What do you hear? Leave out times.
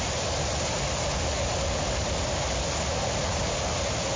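Loud, steady roar of Niagara's Horseshoe Falls, the curtain of water crashing down just outside the mouth of a rock tunnel behind the falls, an unbroken rush from deep rumble to hiss.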